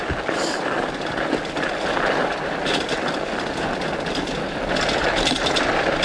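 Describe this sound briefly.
Steady rushing noise of a fat bike riding a packed-snow trail: tyres on snow and wind on the microphone, with scattered low thumps and a few small clicks.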